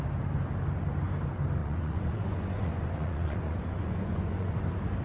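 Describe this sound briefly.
Steady low rumble and hum of traffic and engines outdoors.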